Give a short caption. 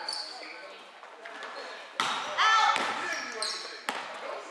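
A volleyball being played in a gym rally: several sharp slaps of hands and arms on the ball.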